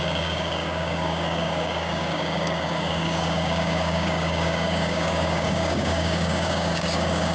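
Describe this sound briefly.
ČD class 810 diesel railbus pulling away and running past.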